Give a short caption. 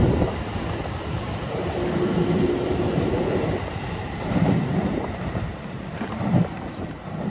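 A JR Central 313-series electric train pulls out of the platform.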